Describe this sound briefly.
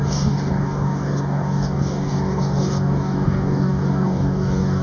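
Distant tugboat's diesel engine droning steadily across the water, a low even hum.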